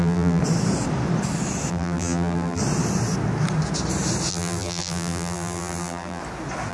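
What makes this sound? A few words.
spray can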